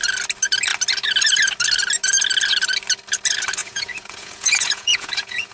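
A voice sped up to a high, squeaky chipmunk pitch, as in fast-forwarded footage, broken by many quick clicks and rustles from handling packaging.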